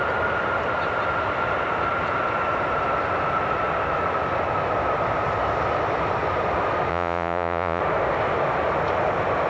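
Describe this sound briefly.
Boeing 747 Dreamlifter's four Pratt & Whitney PW4062 turbofans running loud as the freighter rolls out after touchdown: a steady jet roar with a high whine that slowly drops in pitch.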